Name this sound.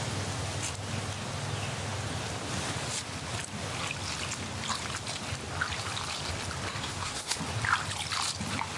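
water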